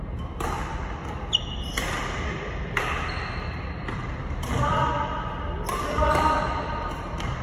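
Badminton rackets striking shuttlecocks on the courts, sharp hits about once a second, echoing in a large sports hall.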